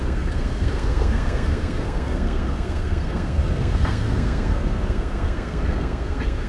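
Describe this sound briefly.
City street ambience: steady traffic noise with the voices of people passing by.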